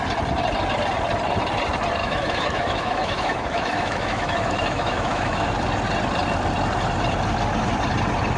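A tubewell boring rig's engine running steadily with a constant low rumble.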